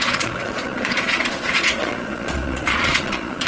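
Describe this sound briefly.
Plastic layers of a 4x4 Rubik's cube turned by hand through a long algorithm, the OLL parity fix: a quiet, irregular run of clicks and clacks.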